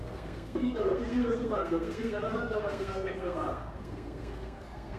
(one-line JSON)
{"title": "nagano expy, highway restaurant", "date": "2010-07-25 16:27:00", "description": "inside a crowded highway restaurant at noon on a sunday - anouncements of the cook and waiters\ninternational city scapes and social ambiences", "latitude": "36.20", "longitude": "137.93", "altitude": "610", "timezone": "Asia/Tokyo"}